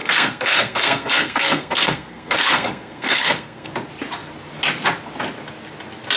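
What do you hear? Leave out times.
Hand socket ratchet clicking as bolts are backed out. It comes in runs of quick strokes.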